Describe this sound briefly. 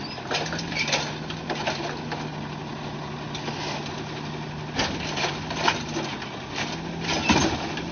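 Automated garbage trucks picking up wheeled trash carts.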